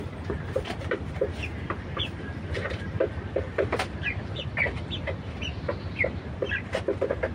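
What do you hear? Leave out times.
A flock of white broiler chickens clucking softly and continuously in short repeated calls, with higher short peeps and many small clicks among them.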